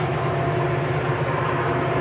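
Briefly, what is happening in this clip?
Union Pacific SD70ACe's Nathan K5LLA five-chime horn held through the town crossings, with the diesel locomotives' engines running underneath and growing louder as the train approaches.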